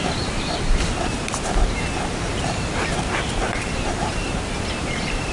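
Small birds chirping repeatedly over a quiet outdoor background, with two sharp snaps about one and a half and three and a half seconds in.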